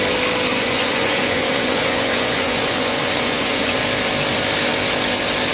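Steady electric hum of aquarium pumps: an even drone of several fixed low tones over a constant hiss, which cuts off suddenly at the end.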